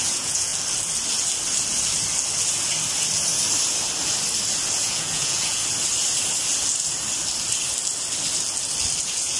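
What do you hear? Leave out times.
Steady rain falling, a continuous even hiss. A few short low thumps stand out.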